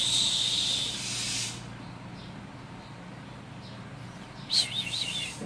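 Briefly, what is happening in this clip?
High-pitched warbling chirps of an unseen animal.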